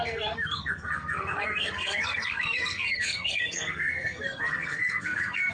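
Many caged songbirds singing at once: a dense tangle of quick chirps, trills and whistles over a steady low hum.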